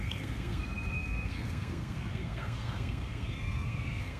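High chirping animal calls, a short steady whistle about a second in and then a run of quick rising and falling chirps, over a low steady rumble.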